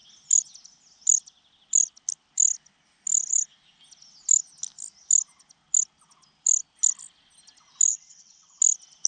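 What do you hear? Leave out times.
Nestlings begging with high, thin cheeps in quick irregular series, close to the microphone.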